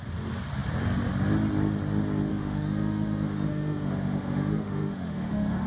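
ATV engine held at high revs under heavy load while its tires churn through deep mud, the note holding steady before falling away near the end. The sound then cuts off abruptly.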